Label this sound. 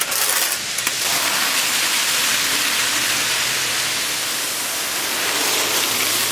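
shovel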